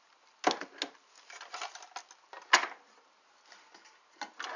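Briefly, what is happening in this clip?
Light clicks and clatter of a model train tender being handled and set down on a table.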